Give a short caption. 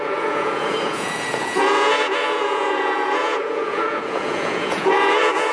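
Steam locomotive whistle blowing long blasts of a steady, several-toned note.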